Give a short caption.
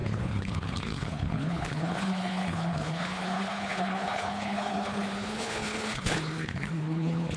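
Mitsubishi Lancer Evolution rally car's turbocharged four-cylinder engine running hard at high revs as it drives along a tarmac stage.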